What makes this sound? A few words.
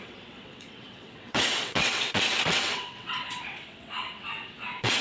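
airsoft pistol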